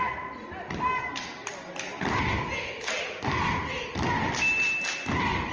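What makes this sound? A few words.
cheerleaders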